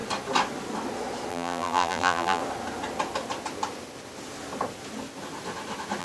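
Boiled potato being grated on a box grater: repeated scraping strokes against the grater's blades, coming in irregular runs.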